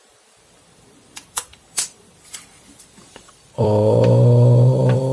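Plastic protective film being peeled off a smartphone's back, a few sharp crackles and clicks. Near the end, a loud, steady low hum starts and holds.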